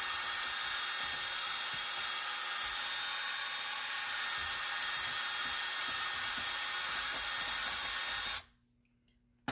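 Cordless drill spinning a mixing paddle at high speed in a bucket of glaze slurry, a steady, even whirr that stops suddenly about eight seconds in.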